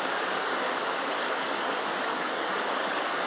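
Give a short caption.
Merced River flowing: a steady, unbroken rush of water.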